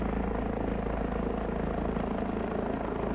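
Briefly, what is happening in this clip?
Airbus H145 twin-turbine helicopter approaching low overhead and descending to land, with continuous main-rotor and turbine noise.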